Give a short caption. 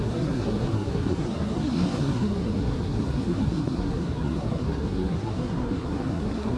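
Ocean surf breaking and washing over a rocky shore, a steady low rush of waves, with wind buffeting the microphone.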